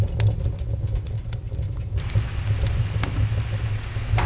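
Rain-and-fire ambience: scattered light crackling ticks over a steady low rumble. About two seconds in, a soft rain-like hiss comes in.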